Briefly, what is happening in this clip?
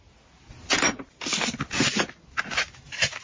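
Close-up handling of cosmetic packaging: a cardboard shipping box opened and paper product boxes unfolded and handled, a busy run of scraping, crackling and tapping.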